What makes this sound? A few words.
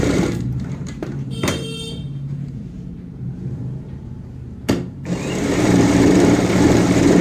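sewing machine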